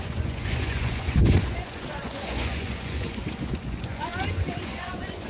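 Wind buffeting the microphone as a low, uneven rumble, with one loud short buffet about a second in.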